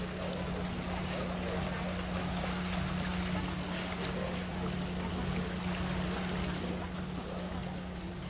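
Steady low mechanical hum under a continuous wash of water noise in a polar bear pool, with water splashing and streaming off a bear as it climbs out.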